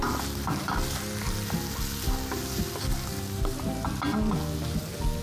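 Deboned oxtail with onions, peppers and carrots sizzling in a frying pan while a wooden spatula stirs and scrapes through it, with one sharper knock about four seconds in.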